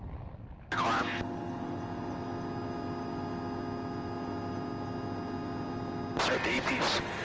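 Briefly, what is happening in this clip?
Mil Mi-17 helicopter heard from inside the cockpit: its twin turboshaft engines and gearbox run with a steady whine of many fixed tones.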